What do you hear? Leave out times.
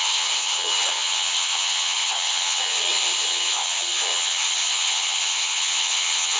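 Hand-held hair dryer blowing steadily close by, a loud even rushing noise, with faint voices underneath.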